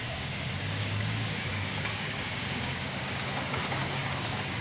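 Steady low engine hum of a motor vehicle idling, under an even wash of noise.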